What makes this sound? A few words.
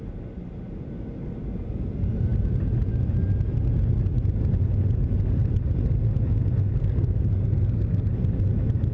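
jet engine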